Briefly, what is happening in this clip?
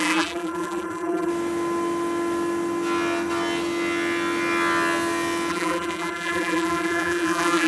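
Thickness planer running with a steady whine.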